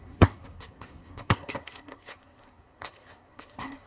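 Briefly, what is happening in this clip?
Basketball dribbled on an asphalt driveway.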